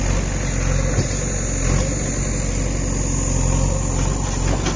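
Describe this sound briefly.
JCB 3DX backhoe loader's diesel engine running steadily while the backhoe digs out trees, with scattered short knocks.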